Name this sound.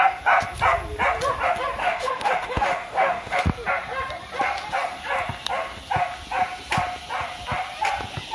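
animal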